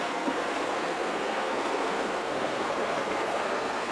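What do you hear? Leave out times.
River water rushing over rocks, a steady, unbroken rush with little low rumble.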